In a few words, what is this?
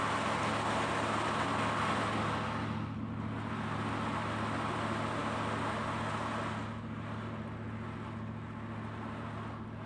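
gong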